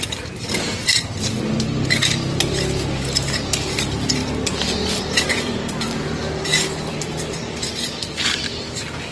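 Steel plastering trowel scraping and clicking against wet cement render and its mortar bucket: an irregular run of sharp clicks and scrapes, the loudest about a second in, over a faint low hum.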